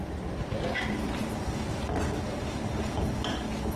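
Slotted steel spatula clinking and scraping against a stainless steel kadai while bean sundal is stirred with grated coconut: a handful of short, sharp metal clinks spread over a few seconds.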